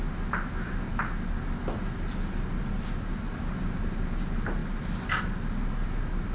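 Steady low room hum with scattered short taps and scrapes of chalk writing on a blackboard.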